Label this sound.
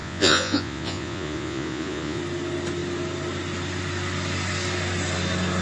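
motor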